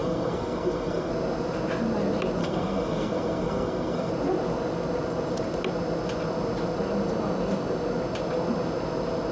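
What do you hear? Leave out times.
Steady ventilation hum, with three sharp clicks spread through it.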